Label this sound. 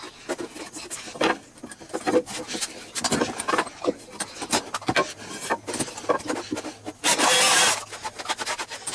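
cordless drill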